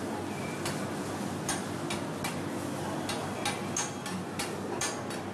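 Metal spatulas striking and chopping on a flat-top griddle: about a dozen sharp metallic clacks at an uneven pace.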